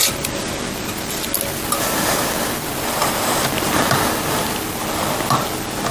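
A few scattered light metallic clicks from a torque wrench being fitted to and turned on the spoke nipples of a motorcycle's spoked rear wheel, as the spokes are checked for torque. The clearest clicks come about half a second, four and five and a half seconds in, with a quicker run of small clicks near the end.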